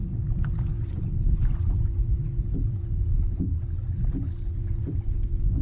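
Wind rumbling on the microphone aboard a bass boat, over a steady hum from the bow-mounted electric trolling motor, with a few light knocks.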